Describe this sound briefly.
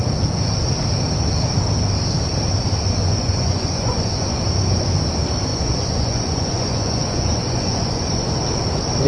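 Evening chorus of insects such as crickets: a steady, unbroken high-pitched trill over a low background rumble.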